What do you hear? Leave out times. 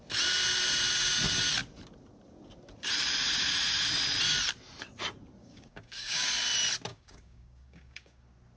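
Cordless drill running in short bursts as it drives into plywood.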